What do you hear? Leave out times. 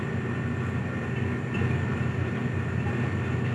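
Steady background hum of a running machine in the room, low and even with a thin high whine on top, with no distinct knocks or clicks.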